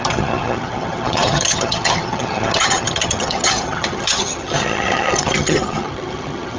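Handling of a DVD/VHS combo player's circuit board and chassis: scattered light clicks and taps, with a sharper knock about five and a half seconds in as the board is lifted off the tape mechanism, over a faint steady hum.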